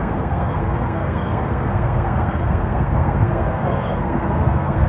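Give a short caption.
Steady outdoor background noise, an even rushing rumble, with a few faint short high chirps scattered through it.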